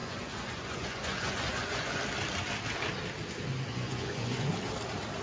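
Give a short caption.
Battery-powered Lego trains running on plastic track.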